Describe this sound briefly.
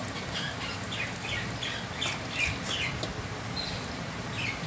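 Small birds chirping in many short, quick falling notes over a steady low hum.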